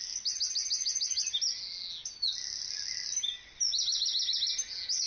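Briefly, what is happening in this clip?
Birds singing: many high chirps and fast trills of rapidly repeated notes, over a faint steady background hiss.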